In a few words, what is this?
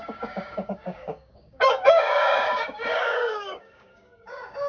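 rooster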